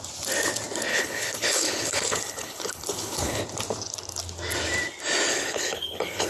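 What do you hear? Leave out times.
Dry undergrowth rustling and crunching, with scattered sharp clicks and snaps of twigs.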